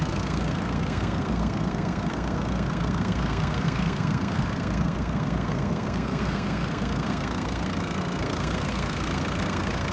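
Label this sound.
diesel engine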